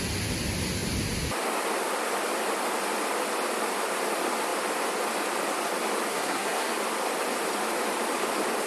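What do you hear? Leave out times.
Steady rush of a waterfall and mountain stream running high after rain.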